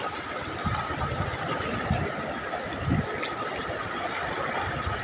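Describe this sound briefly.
Sea water lapping and sloshing at the shore's edge: a steady wash with irregular soft low slaps.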